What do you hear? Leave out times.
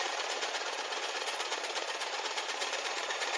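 Kenmore 12-stitch electric sewing machine running at a steady speed as it sews decorative stitches.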